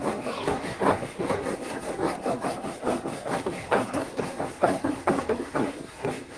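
A painted paper scroll (patachitra) backed with cloth being handled and rolled up, its paper rustling and crackling in many irregular strokes.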